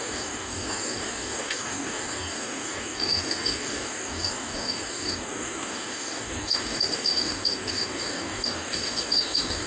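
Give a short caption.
Insects chirping in clusters of quick, high-pitched pulses that come and go, over a steady high insect drone.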